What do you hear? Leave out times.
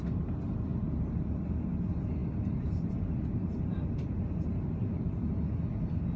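Steady airliner cabin noise on final approach: the rumble of the jet engines and airflow heard from inside the cabin, with a faint thin high tone above it.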